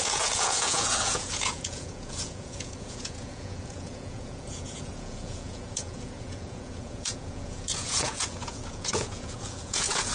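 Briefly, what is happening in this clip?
Handling noise from an ABS-plastic airsoft pistol and its accessories being lifted out of styrofoam packaging: scattered sharp plastic clicks and knocks, with stretches of rustling and scraping against the foam.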